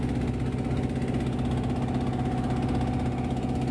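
A wooden boat's engine running steadily under way, a constant low drone at an even pitch.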